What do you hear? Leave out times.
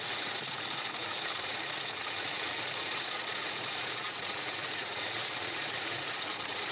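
Electric sewing machine running steadily, stitching free-hand embroidery on fabric held in a hoop.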